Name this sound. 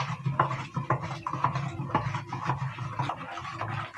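liquid pouring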